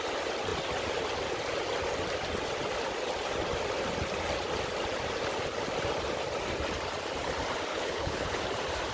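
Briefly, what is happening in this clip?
Mountain river running fast over rocks and small rapids: a steady rush of water.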